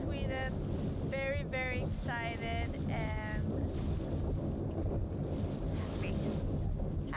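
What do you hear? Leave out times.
A sailboat's inboard engine running steadily under wind noise on the microphone.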